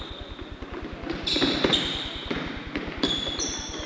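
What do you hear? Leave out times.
Basketballs bouncing on a hardwood gym floor, a few separate bounces echoing in the large hall, with short high squeaks of sneakers on the court.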